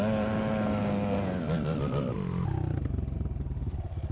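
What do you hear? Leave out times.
Dirt bike engine running.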